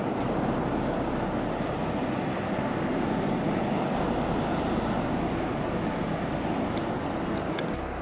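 Steady wash of sea and wind noise on open water, with wind on the microphone and surf breaking on the shore. A few faint ticks come near the end.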